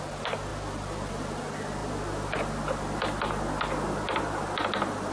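Keys of a Bildschirmtext (Btx) terminal keyboard pressed one at a time while an account number is typed in. About ten separate clicks, sparse at first and coming quicker in the second half.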